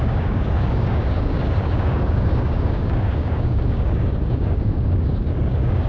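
Off-road motorcycle riding at a steady speed on a gravel road: engine running, with wind rushing over the microphone and tyre noise from the gravel.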